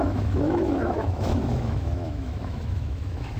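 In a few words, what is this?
lion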